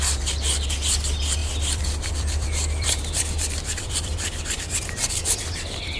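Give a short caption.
Continuous rubbing and scraping, a dense run of short rasping strokes, with a few small birds chirping in the background.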